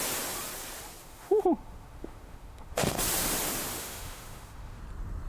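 Firework battery firing shot after shot: a sharp bang about two and a half seconds in, and each shot trails a hissing spray of sparks that fades over a second or two. Near one and a half seconds in there is a brief rising-and-falling tone.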